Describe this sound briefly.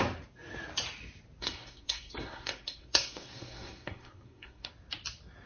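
Metal hand tools being handled.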